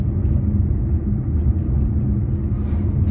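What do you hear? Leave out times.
Cabin noise of a moving car.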